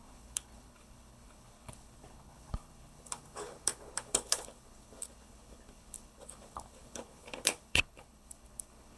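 Parts of an opened Okuma Epixor spinning reel being handled and fitted together: scattered light clicks and taps of small plastic and metal pieces, a cluster of them around three and a half to four and a half seconds in and the two sharpest knocks about seven and a half seconds in.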